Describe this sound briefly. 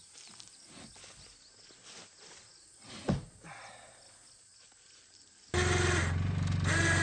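A few light knocks as wooden 4x4 posts are handled.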